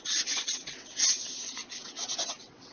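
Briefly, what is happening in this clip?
Pencil scribbling on sketchbook paper.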